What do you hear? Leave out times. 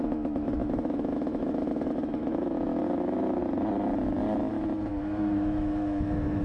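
Dirt bike engine being ridden along a dirt trail, its pitch rising and falling as the throttle opens and closes, with brief drop-offs a few times.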